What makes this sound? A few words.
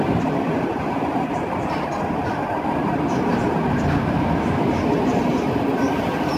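passenger train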